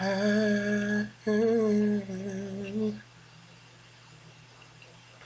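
A man singing unaccompanied, holding two long, slightly wavering wordless notes over about three seconds. Then he breaks off for a pause, and only a faint steady low hum is left.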